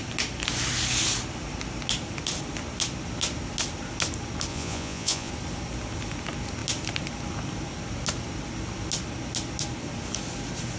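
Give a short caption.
A sheet of paper crackling and ticking under a cat as it shifts and settles on it: scattered sharp clicks at an irregular pace.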